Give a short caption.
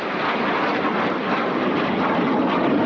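Small jet trainer aircraft flying a display pass.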